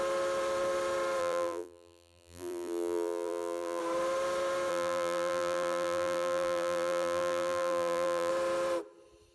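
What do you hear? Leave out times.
Steam chime whistle of Durango & Silverton K-28 2-8-2 locomotive No. 476 blowing four long, loud blasts. Each blast sounds several notes at once and slides up in pitch as it opens.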